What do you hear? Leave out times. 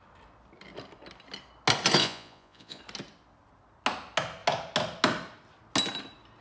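Hammer blows on the sheet metal of a car's front wheel arch during panel repair.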